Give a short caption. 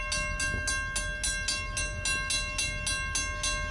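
A WCH mechanical crossing bell ringing with rapid, even strikes throughout, while two BNSF diesel locomotives running light approach.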